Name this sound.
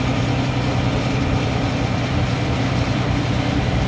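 tractor engine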